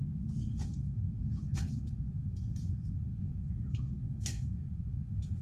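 Tree branches and leaves rustling and snapping as a climber moves through them: about six short, sharp clicks and rustles, the loudest a little before four and a half seconds in, over a steady low rumble.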